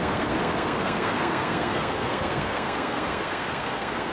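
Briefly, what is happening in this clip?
Sea waves breaking offshore and washing up a flat sandy beach.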